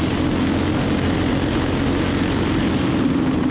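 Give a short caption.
Crate-class racing kart engine running at racing speed, a loud, steady drone recorded onboard the kart.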